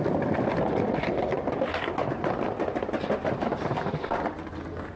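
Skateboard wheels rolling over concrete paving slabs, clicking over the joints between slabs, with one sharp clack of the board about four seconds in; the rolling then fades.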